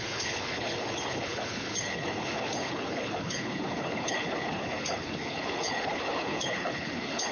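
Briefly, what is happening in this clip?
Diesel-hauled passenger train passing at close range.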